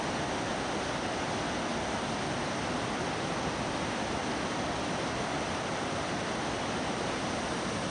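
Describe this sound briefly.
Aysgarth Falls on the River Ure.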